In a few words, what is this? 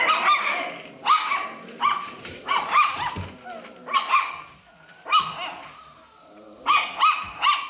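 puppy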